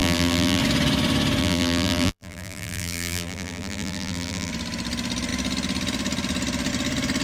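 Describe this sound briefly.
Engine of a small wooden river tour boat running steadily as the boat motors along.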